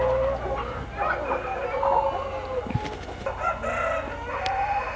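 A large flock of broiler breeder hens clucking and calling, many overlapping voices at once, over a steady low hum.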